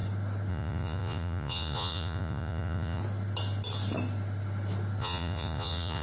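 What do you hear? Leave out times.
Metal spoon and fork clinking and scraping against a ceramic soup plate while eating, in irregular clusters of light clinks. A steady low hum runs underneath.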